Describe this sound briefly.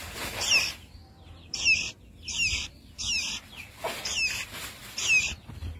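A fledgling songbird calling: more than a dozen short, high chirps that sweep downward, in two runs.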